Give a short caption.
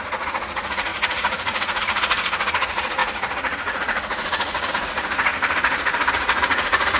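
Bulleid Battle of Britain class steam locomotive 34067 Tangmere, a three-cylinder Pacific, working hard up a bank with a loaded train. Its exhaust beat grows steadily louder as it approaches.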